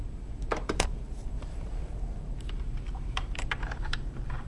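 A run of sharp, irregular plastic clicks and taps, the loudest about a second in, as a laptop's power cord is plugged in and the machine is handled, over a steady low hum.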